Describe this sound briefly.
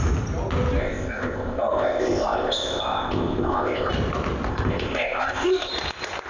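Basketball game on a hardwood gym court: a basketball bouncing as it is dribbled, among many voices of players and spectators.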